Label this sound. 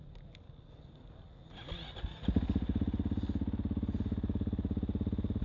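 motorcycle engine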